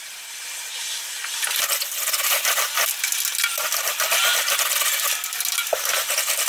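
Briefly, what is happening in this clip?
Small paint roller spreading a wet coat of sealer over a ceiling, giving a fine, sticky crackle.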